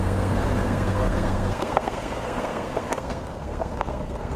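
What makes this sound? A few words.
car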